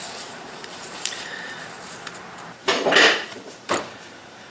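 Handling of a plastic drill bit index case and metal drill bits on a wooden workbench: a light click about a second in, a loud clatter around three seconds in, and a sharper knock just before four seconds.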